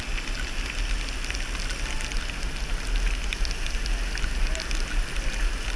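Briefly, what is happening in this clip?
Rain on a bicycle-mounted action camera: scattered drops ticking on the camera over a steady low rumble as the bike rides along the wet road.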